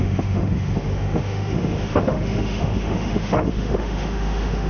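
Steady low rumble of wind on the microphone, with a few short faint clicks.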